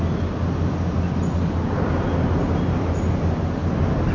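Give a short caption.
Steady low rumble of outdoor background noise.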